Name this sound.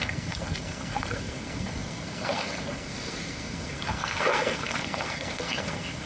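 water splashing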